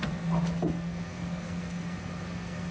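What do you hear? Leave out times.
Daewoo Puma 2000SY CNC lathe powered up and running with a steady low hum.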